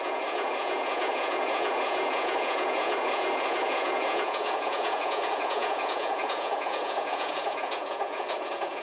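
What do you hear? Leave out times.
An O-scale model diesel locomotive's onboard sound system playing a steady diesel engine rumble.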